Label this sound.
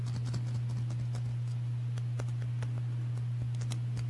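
toy top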